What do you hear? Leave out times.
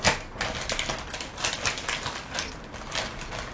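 A sealed packet being torn open by hand.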